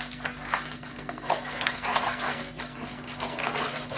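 Parchment baking paper rustling and crinkling in irregular handfuls as it is folded down around the edge of a lined cake tin.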